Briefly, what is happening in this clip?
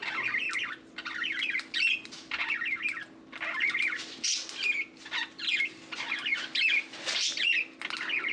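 Budgerigars chattering and chirping without pause, a dense stream of short, quick chirps and squawks, over a steady low hum.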